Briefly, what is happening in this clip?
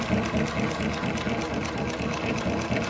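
JUKI LU-1508NS walking-foot industrial lockstitch machine sewing, stitching binding webbing onto thick leather.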